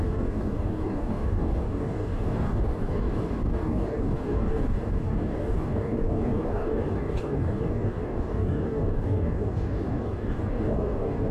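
Third-class passenger train running steadily, heard aboard: a continuous low rumble of wheels and carriage, with a couple of faint clicks in the second half.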